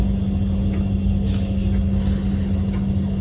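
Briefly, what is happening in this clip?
Steady low machine hum at one constant pitch over a low rumble, with a few faint clicks and taps scattered through.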